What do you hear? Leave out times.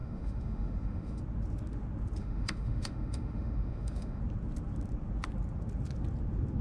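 A crow pecking food off concrete.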